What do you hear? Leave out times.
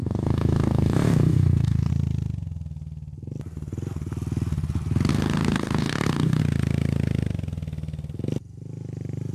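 Honda Trail 125 (CT125) single-cylinder engine running through a Yoshimura Race Cyclone straight-through full exhaust.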